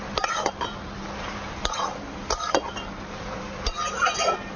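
Metal spatula scraping and clinking against an aluminium kadai while stir-frying chopped yam stems and prawns, in irregular strokes about once a second, over a low steady hum.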